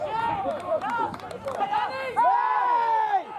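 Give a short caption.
Men's voices shouting on an open football pitch during play.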